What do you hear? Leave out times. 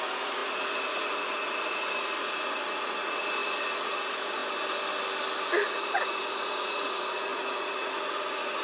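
Vacuum cleaner running steadily, an even motor noise that does not change.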